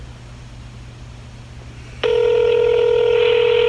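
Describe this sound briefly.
Ringback tone of an outgoing smartphone call that has not been answered.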